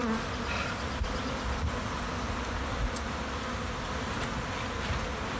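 Honey bees from a freshly opened package buzzing in the air, a steady hum with a bee passing close just after the start. A few dull low thumps cut through it, the loudest a little over half a second in.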